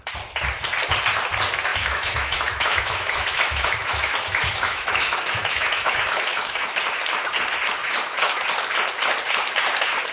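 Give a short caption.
Theatre audience applauding.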